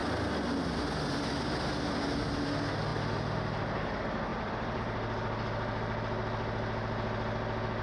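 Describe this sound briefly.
Wood-Mizer LT15 portable band sawmill running at full throttle with its band blade spinning, steady, while the saw head travels along the log.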